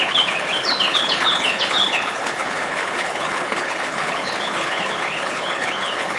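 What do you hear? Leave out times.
House sparrow chirping in short scattered bursts over a steady hiss of falling rain.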